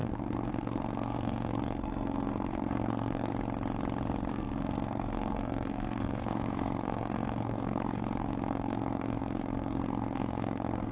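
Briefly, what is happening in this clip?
Harley-Davidson Forty-Eight's air-cooled 1200 cc V-twin through Vance & Hines exhaust pipes, pulling up through the gears.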